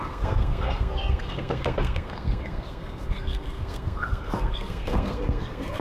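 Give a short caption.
Fillet knife cutting through raw fish and scraping and tapping on a plastic cutting board in short irregular strokes, over a steady low hum.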